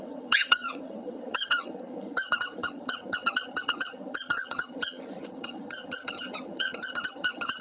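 Rubber squeaky mouse toy squeezed by hand, squeaking: two single squeaks about a second apart, then quick runs of short squeaks, several a second, until near the end.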